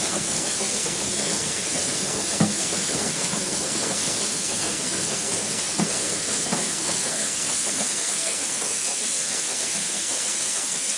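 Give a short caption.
Narrow-gauge train hauled by Darjeeling Himalayan Railway steam locomotive No. 19 running along the line, heard from an open carriage as a steady, even hissing rush.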